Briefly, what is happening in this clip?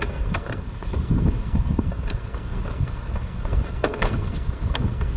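Wind rumbling on the microphone, with irregular clicks and rattles from a mountain bike being ridden over grass and paving stones.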